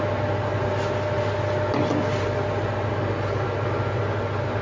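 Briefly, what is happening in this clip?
A handheld gas torch's flame hissing steadily as it heats the catalyst tube, over a constant low hum.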